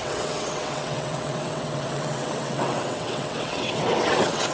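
Portable electric pressure washer spraying a jet of water onto a car's windshield and bonnet: a steady hiss of spray, with a faint steady hum underneath.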